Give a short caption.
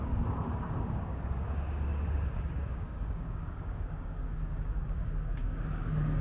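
Road traffic with a motor vehicle driving past.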